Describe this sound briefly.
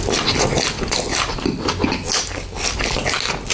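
A person chewing chocolate sweets in the mouth.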